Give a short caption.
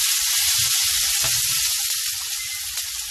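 Chopped onions and mustard seeds sizzling steadily in hot oil in a non-stick frying pan, stirred with a nylon spatula that scrapes and clicks against the pan now and then.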